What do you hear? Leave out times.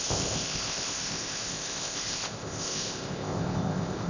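CNC plasma cutting torch cutting steel plate: the plasma arc and its air jet make a loud, steady hiss.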